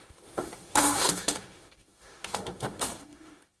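Metal equipment being handled: a scraping clatter about a second in as a battery box is set onto a metal computer chassis, followed by a few lighter knocks and clicks.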